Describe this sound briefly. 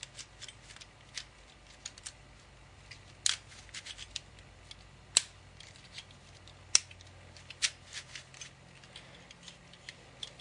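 Plastic pieces of a Gigaminx puzzle being pressed and snapped into place by hand: irregular sharp clicks throughout, with a few louder snaps.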